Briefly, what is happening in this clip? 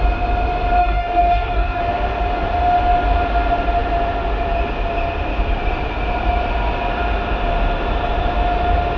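ICE 3 high-speed electric train passing slowly alongside the platform, a steady electric whine of several pitches over a low rolling rumble.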